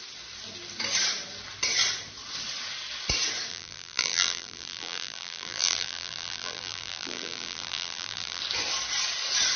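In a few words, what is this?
spatula stirring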